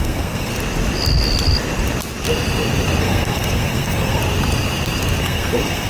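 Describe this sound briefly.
Outdoor ambience.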